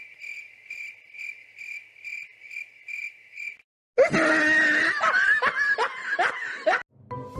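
An even, high chirping, about three pulses a second, for roughly four seconds. Then a loud chorus of shrill, overlapping kitten mews with falling pitch for about three seconds.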